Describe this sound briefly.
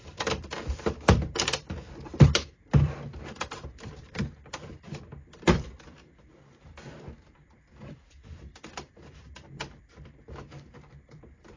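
Plastic rear cover of a Dell OptiPlex 7440 all-in-one computer being pressed back on by hand: a long, irregular run of clicks and snaps as its clips seat around the edges, some louder than others.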